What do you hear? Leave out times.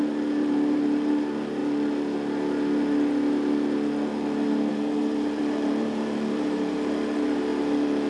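Boat's outboard motor running at a steady speed, an even drone that holds one pitch throughout.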